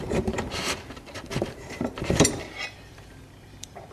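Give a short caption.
Screws being worked out of a Harbor Breeze ceiling fan canopy's mounting bracket by hand and screwdriver.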